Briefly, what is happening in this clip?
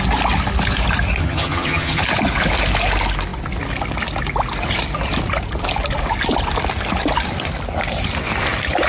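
Otter swimming in a small pool, the water sloshing and splashing in irregular bursts.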